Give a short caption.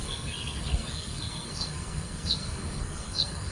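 Birds calling in open country.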